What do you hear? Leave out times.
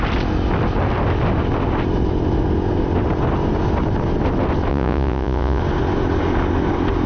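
Dual-sport motorcycle engine running steadily under way, mixed with heavy wind rumble on the microphone.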